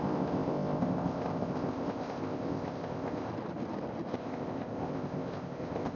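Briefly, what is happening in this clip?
Wind buffeting the microphone in a steady rush, over the sound of choppy lake water.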